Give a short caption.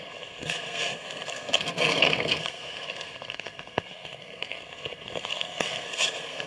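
Carbon arc from a graphite gouging rod on a welder, run on negative polarity, crackling and sputtering as it melts rock.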